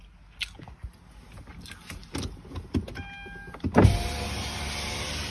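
A car's electric window motor running as the side window is lowered: a sudden jolt about three and a half seconds in, then a steady whine for about two seconds that lets the outside hiss in.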